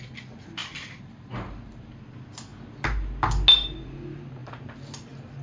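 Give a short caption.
Hands handling and pressing leather pieces on a marble slab: scattered light taps, rubs and clicks.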